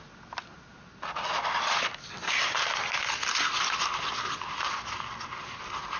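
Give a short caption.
Folded origami paper crinkling and rustling as it is handled.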